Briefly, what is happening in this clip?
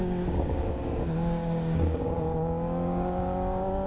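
Kawasaki ZX-10R's inline-four engine under way on the open road, its pitch climbing and falling as the rider accelerates and eases off.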